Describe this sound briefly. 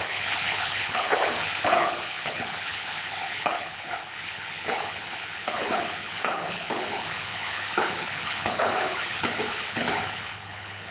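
Chopped tomato, onion, green chilli and garlic-ginger frying in oil in a non-stick kadai, sizzling while a steel ladle scrapes and stirs through it in short strokes.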